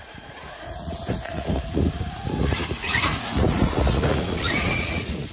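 Traxxas X-Maxx electric RC monster truck pulling away, its motor whine rising about a second in. About halfway through, a loud scraping rush comes in as the rake dragged behind it scrapes over the asphalt and leaves.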